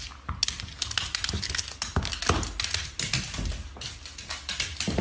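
Rapid, irregular clicking and tapping of a small dog's claws scrabbling on a hardwood floor as it scrambles after a tennis ball, with a few heavier thumps.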